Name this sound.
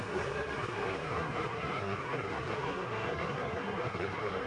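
train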